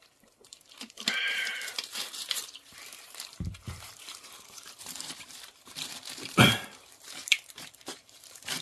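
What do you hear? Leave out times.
Eating sounds: crunching and chewing tortilla chips and burrito, with sharp crunches throughout.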